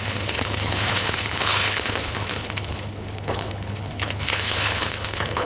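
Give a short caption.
Water sizzling and crackling as it hits hot oil and grated lemon zest in a stainless steel pan.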